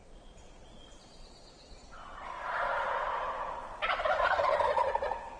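Wild turkey gobbling twice, about one and a half and three and a half seconds in, the second gobble louder with a rapid rattle.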